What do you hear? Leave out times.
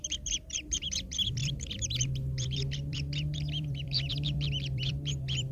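White-throated kingfisher nestlings begging.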